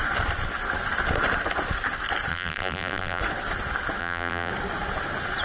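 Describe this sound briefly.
Enduro dirt bike's engine running on a rough downhill trail, heard close from the rider's camera, with scattered knocks and rattles from the bike over rocks.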